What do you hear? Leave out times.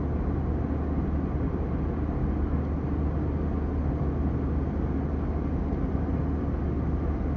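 Steady drone of an airliner in flight as heard inside the passenger cabin: engine and airflow noise, low and even, with no change throughout.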